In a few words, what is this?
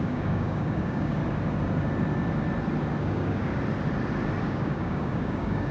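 factory machinery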